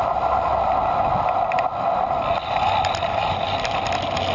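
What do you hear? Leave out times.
Steady wind and road noise picked up by a camera on a moving bicycle.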